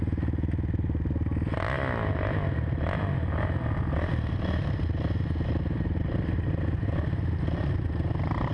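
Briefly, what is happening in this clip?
Sport quad (ATV) engines idling steadily.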